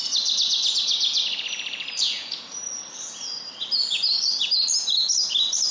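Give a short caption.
Birds singing.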